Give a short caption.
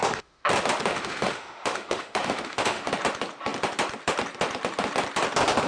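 Pistols firing along a firing line: a rapid, uneven string of many overlapping shots from several shooters at once.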